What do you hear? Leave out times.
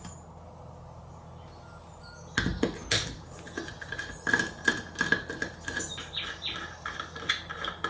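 Screws being undone from a Seagate hard drive's metal case and circuit board with a precision screwdriver: short squeaky creaks as the screws turn, among metallic clicks and clinks of the tool and parts.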